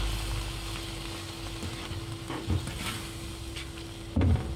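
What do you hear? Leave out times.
Vegetables sizzling as they fry in a hot nonstick pan, turned and stirred with a spatula.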